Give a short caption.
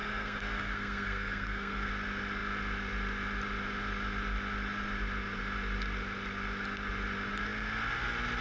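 Off-road vehicle engine running at speed across sand, heard from the rider's helmet camera.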